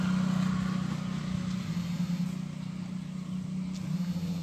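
A small engine running steadily nearby, a low, even hum.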